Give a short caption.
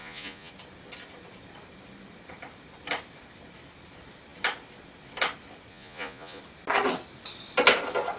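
Small steel hardware clinking and clicking by hand as a bolt and nut are fitted to a bent steel L-bracket on an aluminum plate: scattered light taps.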